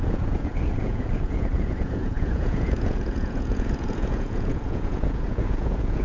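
Wind rushing over the microphone of a moving motorcycle, a Royal Enfield Himalayan, with its 411 cc air-cooled single-cylinder engine running underneath. The sound is loud and steady throughout.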